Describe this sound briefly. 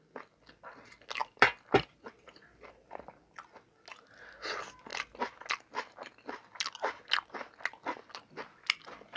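A man chewing a meal of paratha and curries close to the microphone: sharp, wet crunching and mouth clicks in uneven spurts.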